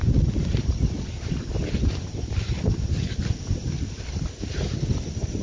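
Wind noise on a phone microphone: an uneven low rumble with soft, irregular thumps from walking and handling.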